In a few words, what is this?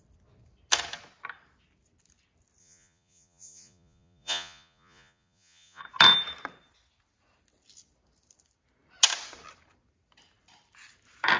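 knife chopping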